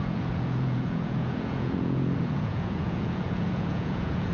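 Motorcycles riding in a group at a steady cruising speed: a steady low engine hum under an even rushing noise of wind and road.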